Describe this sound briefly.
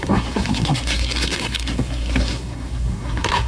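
Plastic seal on a DVD case crinkling and crackling as it is picked at and peeled off.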